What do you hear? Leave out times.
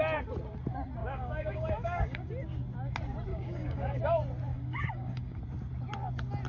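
Background chatter of girls' voices with scattered short thuds of feet hopping and landing on artificial turf, over a steady low hum.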